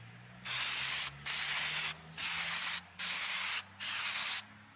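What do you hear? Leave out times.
Aerosol can of Rust-Oleum Farm & Implement spray paint, first shaken so its mixing ball rattles in a few short clicking runs.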